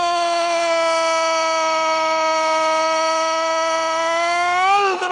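A football commentator's long goal cry, one held note of about five seconds that breaks off near the end, hailing an equalising goal.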